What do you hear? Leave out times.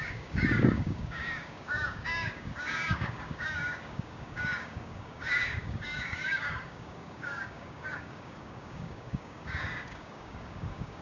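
Young crow begging to be fed.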